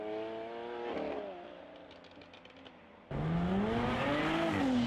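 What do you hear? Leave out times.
Jaguar F-Type SVR's V8 revving and accelerating hard, its pitch climbing and dropping back through several upshifts.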